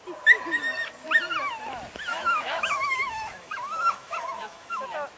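A dog whining and yipping in a run of high, wavering calls, keyed up while held at the start line of a tunnel race.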